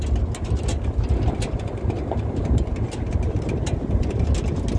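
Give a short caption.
Small truck driving on a rough dirt road, heard from its open cargo bed: a steady engine and road rumble with frequent sharp rattles and knocks from the jolting bed.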